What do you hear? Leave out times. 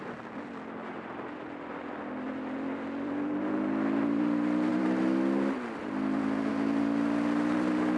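Supermoto motorcycle engine running at a steady cruise under a rush of wind noise.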